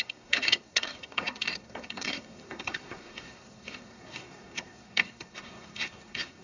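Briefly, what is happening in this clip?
Bolts being put in by hand and finger-tightened into the bar's frame: irregular small clicks, taps and scrapes of the fixings and parts being handled.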